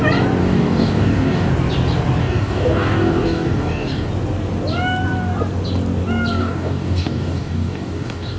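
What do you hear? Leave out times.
Young kittens mewing: many short, high, thin mews in quick runs, over a steady low hum.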